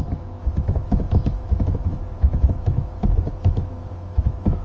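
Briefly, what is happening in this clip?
Keystrokes on a computer keyboard as a sentence is typed, in quick irregular runs broken by short pauses.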